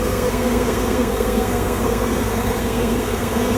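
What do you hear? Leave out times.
Honeybees buzzing around an opened hive: a steady, even hum.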